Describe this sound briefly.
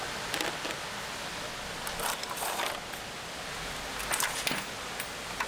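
Hand tools working on an engine: scattered clicks, knocks and ratchet clicking as bolts and parts come off.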